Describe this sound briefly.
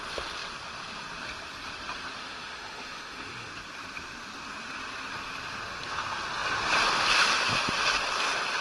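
Rushing and splashing water around an inflatable tube sliding down a water-slide flume, close to the camera. It swells louder several times as the tube surges through the run and into the splash pool.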